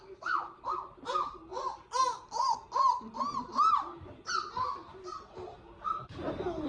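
A young child's voice making a quick run of short, high-pitched cries, about three a second, for the first few seconds. A woman starts talking from about six seconds in.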